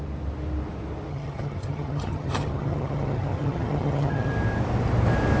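2011 Honda Odyssey's power sliding door running on its motor, a steady hum that grows louder, with a click a little over one and a half seconds in and two short beeps near the end.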